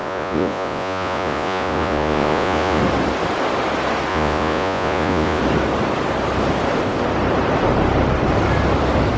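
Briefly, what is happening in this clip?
Wind buffeting the microphone in gusts over a steady rush of water aboard a moving river ferry.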